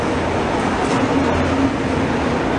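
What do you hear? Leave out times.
Israel Railways passenger train rolling past close by: a steady rumble of wheels and coaches on the rails, with a few sharp clicks along the way.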